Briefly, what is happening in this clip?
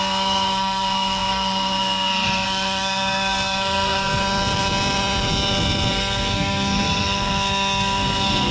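Gas-powered JR Ergo radio-controlled helicopter with a B&H Hanson exhaust, its small two-stroke engine running at a steady pitch as it flies and hovers, with rotor noise.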